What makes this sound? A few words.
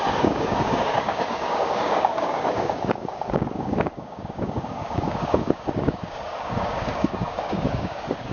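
train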